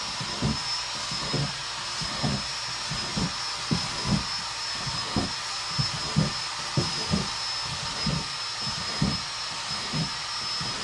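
Cordless drill with an 1/8 inch bit running at a steady high whine while it is held against the bottom of a plastic storage bin. A rapid run of low knocks, about two or three a second, comes as the bit is pushed through the plastic, hole after hole.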